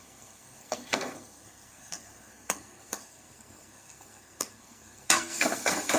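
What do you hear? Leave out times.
Perforated metal ladle clinking and scraping against an aluminium wok and a steel bowl while cooked greens are scooped out. Scattered single clinks.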